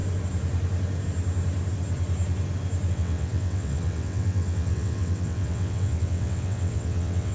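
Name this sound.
boat engine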